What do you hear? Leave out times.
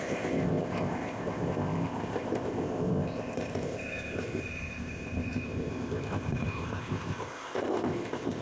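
Meepo Envy NLS 3 electric skateboard rolling over a concrete path: a continuous rumble of the wheels on the pavement mixed with wind on the microphone, with a faint high whine at times.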